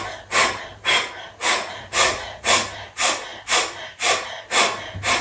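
Breath of fire: a person's rapid, forceful exhales through the nose in a steady rhythm, about two a second.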